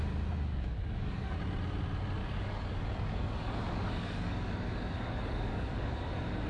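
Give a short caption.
Honda NC750 motorcycle's parallel-twin engine running on the road, its pitch rising and falling as the bike accelerates and changes gear, over a steady rush of wind and road noise.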